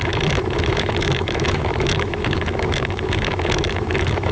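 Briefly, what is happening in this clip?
Continuous loud wind buffeting and rumble on the microphone of a camera moving along the road, with a steady drone underneath.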